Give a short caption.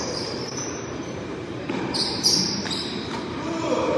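Paddleball being played: a rubber ball smacked by paddles and off the wall, giving a handful of sharp, irregularly spaced hits in a hard-walled indoor court over a steady low rumble.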